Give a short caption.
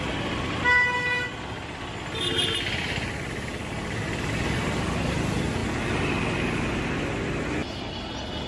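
Busy city street traffic: engines running and vehicles passing, with frequent short horn toots.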